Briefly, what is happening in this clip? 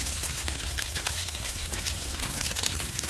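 Dry grass burning, crackling with many small sharp pops over a low steady rumble.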